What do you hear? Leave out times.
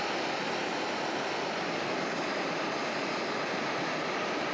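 Steady rush of river rapids.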